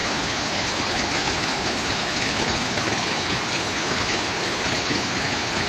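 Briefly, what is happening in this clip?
Flooded mountain river rushing and churning over boulders: a loud, steady roar of fast floodwater.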